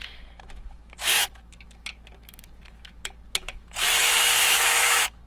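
Milwaukee Fuel cordless ratchet backing out the timing-chain tensioner bolts: a short burst about a second in, then a steady motor run of just over a second near the end. Light metallic clicks of the tool and bolt fall in between.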